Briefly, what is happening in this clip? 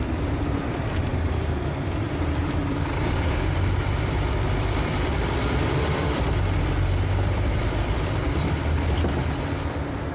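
Scania Omnicity single-decker bus heard from inside the passenger saloon while under way: a steady engine and road drone whose pitch rises and falls as the bus pulls away and changes gear.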